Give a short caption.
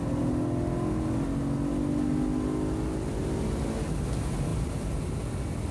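2013 BMW M3's V8 engine heard from inside the cabin on track, its note climbing under acceleration and dropping as the car slows for corners, several times over. Steady road and wind noise runs underneath.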